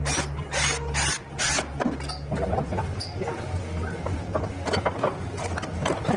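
Four quick rasping strokes of a file deburring the edge of an aluminum angle bracket, a fuel tank support. Light clicks and taps follow as the part is handled and fitted.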